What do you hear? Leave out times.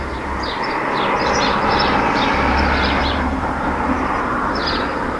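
Small birds chirping in short, quick high calls throughout.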